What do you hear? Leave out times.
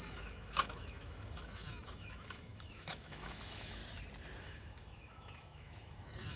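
Hands working thin binding wire to tie a plastic feeder trough onto a welded-mesh chicken coop, with the trough and wire knocking against the mesh several times.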